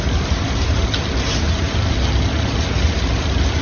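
Steady low background rumble, with a faint click about a second in.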